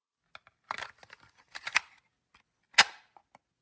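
A series of irregular sharp clicks and pops, the loudest about three seconds in.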